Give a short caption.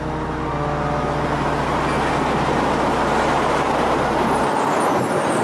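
Heavy city street traffic.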